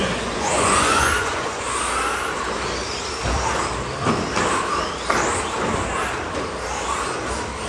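Several 1/10-scale electric stadium trucks with 13.5-turn brushless motors racing on a carpet track: high motor whines rising and falling as the trucks accelerate and brake, over tyre noise, with a few sharp knocks in the middle.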